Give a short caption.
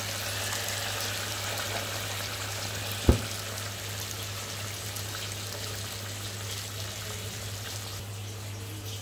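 Hilsa fish curry bubbling as it simmers in a pan: a steady, watery bubbling and hiss over a low hum.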